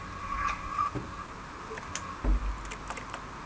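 Scattered clicks of computer keyboard keys being pressed, over a faint steady hum, with a dull low thump about two and a half seconds in.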